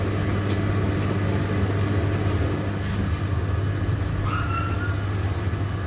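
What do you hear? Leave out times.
James LR 710 front-loading washing machine in its autobalance stage before the spin: a steady low motor hum as the drum turns to even out the load.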